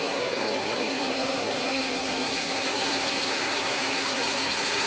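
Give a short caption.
Small motor of a DIY model tractor and thresher running steadily with a humming whine.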